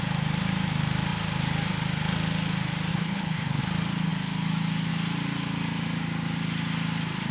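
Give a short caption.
Sears ST16 garden tractor engine running steadily under load while it plows, with a few sharp knocks.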